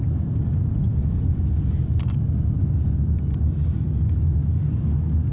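Steady low rumble of a car's engine and tyres heard inside the cabin while driving.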